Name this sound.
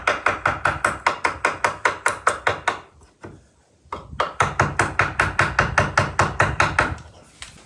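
mallet and chisel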